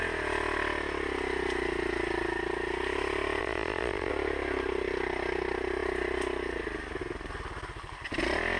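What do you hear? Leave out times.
Pit bike's single-cylinder four-stroke engine, heard from the rider's helmet while riding a woodland trail.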